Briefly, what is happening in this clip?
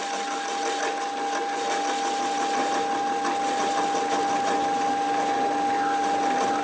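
Metal lathe running with a steady whine of its motor and gearing while a cutting tool faces a mild steel workpiece, with a fine continuous crackle from the cut.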